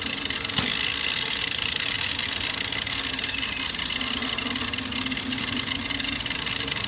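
Homemade tennis ball launcher running, its two Ryobi 12-volt angle grinders spinning the rubber-banded launching wheels with a steady high whine. A single sharp crack about half a second in as a ball is fired out between the wheels.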